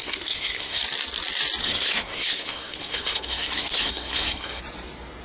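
A 1994 Upper Deck Series 2 baseball card pack's wrapper being torn open and crinkled by hand. It makes a run of crisp crackling rustles for about four and a half seconds, loudest around the middle.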